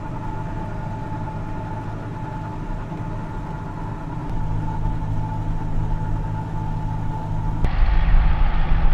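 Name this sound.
tractor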